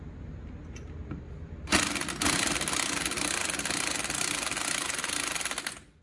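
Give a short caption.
Corded electric impact wrench driving the forcing screw of a bearing puller to pull a bearing off a ring gear.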